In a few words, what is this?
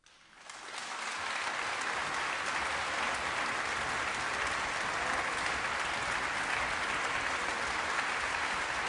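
applause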